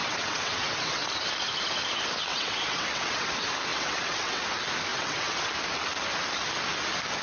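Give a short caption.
Steady rain falling on a wet paved path and garden plants: an even hiss with a few sharper drip ticks.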